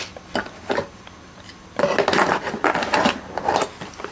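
Small odds and ends clicking and rattling as a box of junk-drawer items is rummaged through: a few separate clicks, then a busier run of clatter about two seconds in.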